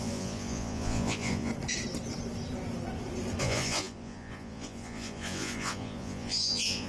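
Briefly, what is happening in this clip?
Wet squelching and scattered clicks of hands pulling out and handling organs inside an opened cow carcass, over a steady low hum.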